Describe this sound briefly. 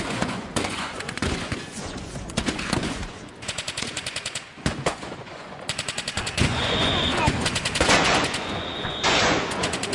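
Blank-fire gunfire from a WWI battle reenactment.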